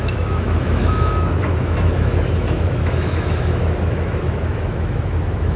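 A motor running with a steady low rumble, with a short faint whine about a second in.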